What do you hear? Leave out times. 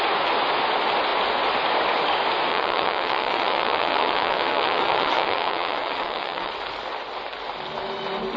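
Audience applauding in an old band-limited radio broadcast recording.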